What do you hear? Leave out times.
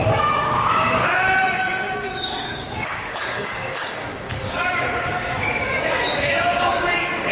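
Basketball game in a large gym: the ball bouncing on the hardwood floor as it is dribbled, with players and spectators calling out throughout, echoing in the hall.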